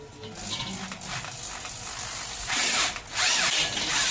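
Handheld electric drill run in two short bursts against the corner of a galvanized hollow-steel frame, starting a little past the middle. The second burst is longer and louder.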